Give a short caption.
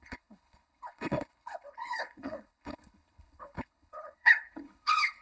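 Three-week-old German Shepherd puppies whining and squealing in short, high calls while jostling at a shared plate of porridge.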